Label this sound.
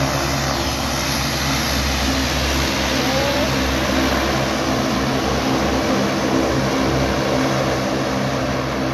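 turboprop airplane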